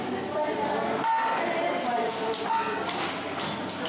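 People talking indistinctly in a large hall, with a sharp click about a second in.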